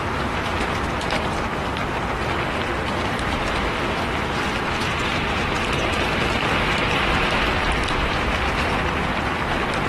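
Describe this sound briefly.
Steady light rain: a soft hiss with scattered drops ticking.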